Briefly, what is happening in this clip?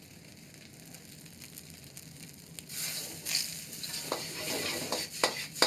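Fried rice sizzling in a wok over a high gas flame, with a metal ladle clacking and scraping against the wok as the rice is stirred and tossed.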